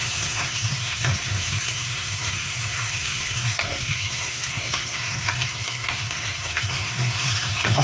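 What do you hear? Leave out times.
Sliced shallots and garlic sizzling in hot oil in a wok, stirred with a wooden spatula that clicks and scrapes against the pan now and then. The shallots are being sautéed until they wilt.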